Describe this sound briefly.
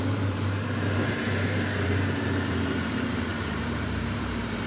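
Diesel engines of a wheel loader and a crawler excavator running, their engine note rising and falling as they work. A few sharp knocks are heard.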